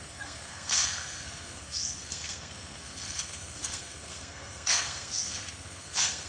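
Sharp swishes of a machete slashing through grass and weeds while the land is being cleared, three strikes at irregular intervals, the last two close together.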